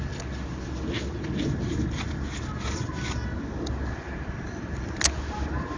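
Scattered small clicks and handling noises over a steady low rumble, with one sharp click a little before five seconds in.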